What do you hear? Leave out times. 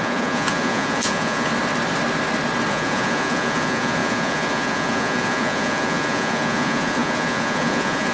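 Steady background hum of room noise with a faint, constant high-pitched whine.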